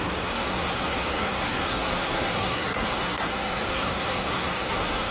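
Two handclaps about half a second apart, the second louder: the two claps of a Shinto shrine prayer. A steady hiss of background noise runs under them.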